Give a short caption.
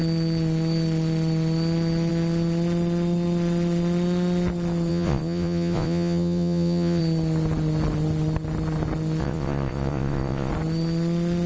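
TBS Discovery quadcopter's electric motors and propellers buzzing steadily in flight, recorded by the GoPro on board; the pitch dips and rises a little with throttle.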